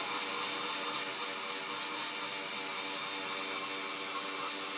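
Electric countertop blender motor running steadily at speed, mixing a milky liquid in its plastic jar.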